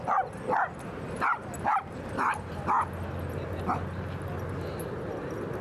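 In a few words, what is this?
dog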